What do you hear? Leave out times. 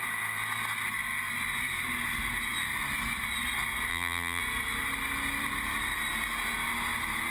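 Oval-track race car's engine heard from inside the cockpit at racing speed, loud and continuous.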